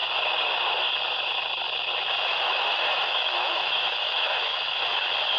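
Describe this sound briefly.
Midland handheld weather radio tuned to the NOAA weather frequency 162.500 MHz, giving out a steady hiss of static from its speaker over a low steady hum.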